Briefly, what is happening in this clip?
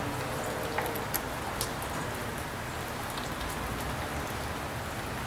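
Scattered light clicks and ticks of small screws and plastic parts being handled while a spinner knob is fitted to a garden tractor's steering wheel, over a steady hiss of rain.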